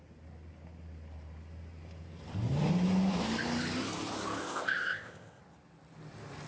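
2006 Ford Crown Victoria Police Interceptor's 4.6-litre V8 through Hooker Super Comp Turbo mufflers, accelerating hard past at close range. The exhaust note builds as the car approaches, is loudest with its pitch climbing as it passes, gives a short tire chirp about five seconds in, then fades as the car drives away.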